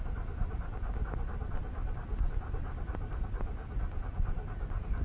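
A German Shepherd Dog panting in a fast, steady rhythm, with a few faint clicks.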